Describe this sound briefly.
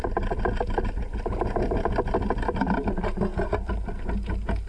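Muffled underwater noise picked up by a camera in a waterproof housing: a steady low rumble with rapid, irregular clicking.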